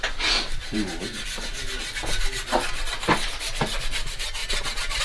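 A scythe swung through tall grass and weeds, cutting with a series of sharp swishing strokes, several about half a second apart.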